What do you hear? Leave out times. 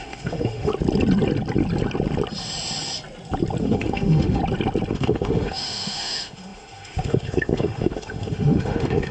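Scuba diver breathing through a regulator underwater.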